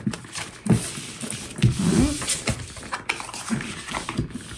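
Tarot cards being drawn from a deck and laid down on a cloth-covered table: a series of soft taps and slides, with a short rising-and-falling vocal sound about two seconds in.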